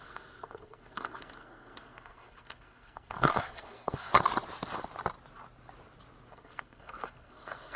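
Off-camera handling noises: soft rustling, then a cluster of sharp crackling clicks from about three and a half to five seconds in, as packaging or small objects are handled on the bench.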